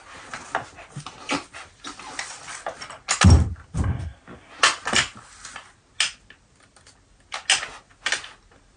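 MiRiDER One folding electric bike being unfolded by hand: scattered clicks and rattles from the frame, hinge and chain, with one heavy thump about three and a half seconds in and a few sharper clicks after it.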